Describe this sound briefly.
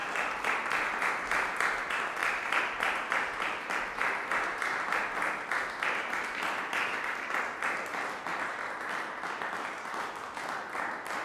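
Audience applauding.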